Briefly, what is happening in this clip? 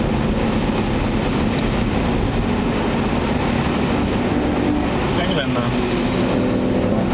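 BMW 525i E34's M50B25TU 2.5-litre straight-six engine pulling the car along, heard from inside the cabin over steady road and tyre noise.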